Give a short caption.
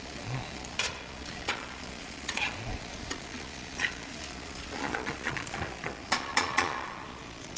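Diced mirepoix and tomato paste sautéing in a stainless sauté pan over a gas burner, a steady sizzle as the tomato paste caramelizes with the vegetables.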